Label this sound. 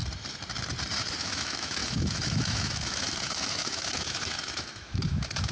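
firework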